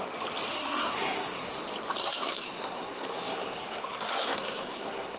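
A hooked tilapia splashing and thrashing at the pond surface as it is pulled toward the bank, with louder splashes about two and four seconds in.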